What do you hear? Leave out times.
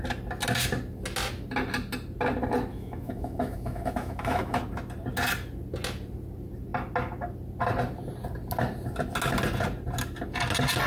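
Irregular small clicks, taps and rattles of hands handling a plastic HEI distributor cap.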